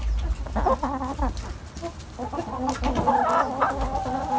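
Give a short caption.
Chickens clucking: a string of short, pitched hen calls scattered throughout.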